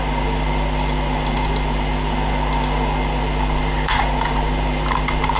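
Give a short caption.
Computer keyboard and mouse clicks over a steady electrical hum and hiss.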